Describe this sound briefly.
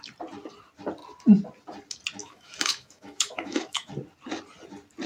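Close-up eating sounds: irregular wet chewing and lip-smacking clicks.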